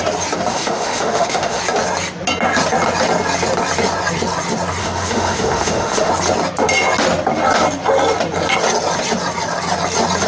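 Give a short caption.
A spatula stirs and scrapes gram flour into hot sugar syrup in a stainless steel pan.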